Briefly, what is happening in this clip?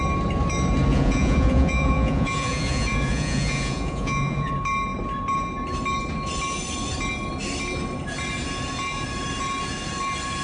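Norfolk and Western J-class steam locomotive 611 running, with a fast, even beat and rail noise. A steady high-pitched tone runs under it throughout.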